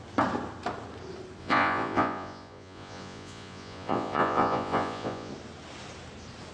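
A Jafrabadi buffalo's hooves knocking and scuffing on a hard concrete shed floor as it shifts and turns: a string of sharp clattering knocks, loudest a little under two seconds in, then another cluster about four to five seconds in.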